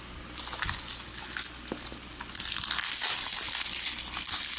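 Clear plastic shrink wrap being peeled and torn off a Blu-ray case, crinkling and crackling; it starts soft and gets louder and busier about halfway through.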